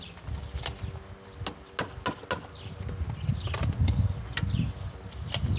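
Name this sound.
drill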